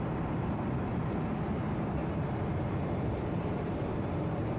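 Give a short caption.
Steady low drone of an airliner cabin in flight, engine and airflow noise.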